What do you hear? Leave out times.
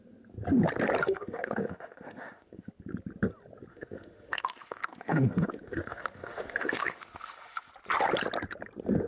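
Water heard through an underwater camera: irregular gurgling, bubbling and sloshing.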